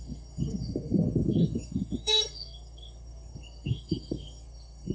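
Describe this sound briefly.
Tracked hydraulic excavator running at a low idle, with two runs of dull knocks and thumps.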